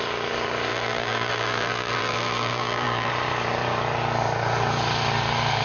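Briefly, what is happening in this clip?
Diesel pickup truck's engine pulling a weight-transfer sled.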